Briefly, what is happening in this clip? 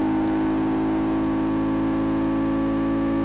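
KTM Duke 200's single-cylinder engine running through an SC-Project SC1-R exhaust with a custom powerbomb header while the bike is ridden.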